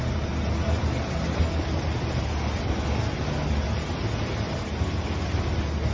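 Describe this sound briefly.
Batobus river shuttle boat under way: a steady low engine drone beneath the rush of churning propeller wash close behind the stern.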